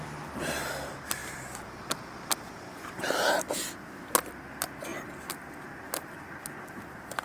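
A utensil clicking and scraping against a plastic food tub while someone eats, many small sharp ticks at irregular intervals, with one louder half-second rustle about midway. A low steady hum of distant traffic sits underneath at first.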